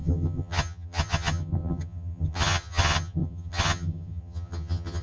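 Airsoft rifle firing several short full-auto bursts of rapid clicking shots, about five bursts in quick succession.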